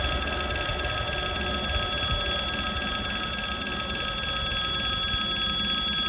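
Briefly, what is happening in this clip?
Electric level-crossing warning bell ringing steadily and without a break.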